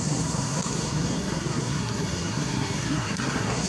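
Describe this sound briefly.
A motor running steadily with a low hum, with a few faint sharp clicks over it.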